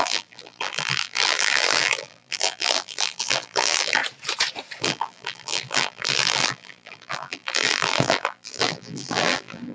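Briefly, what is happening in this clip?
Gold wrapping paper being torn off a cardboard box and crumpled, in a quick run of rustling tears and crinkles. It thins out to occasional handling of the white cardboard box and its contents.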